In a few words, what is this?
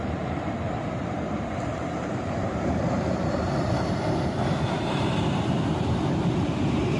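debris flow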